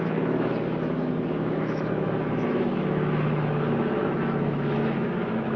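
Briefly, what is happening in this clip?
Boeing B-17G bomber's four Wright R-1820 Cyclone radial engines droning overhead in a steady, beating hum that fades gradually as the plane flies away.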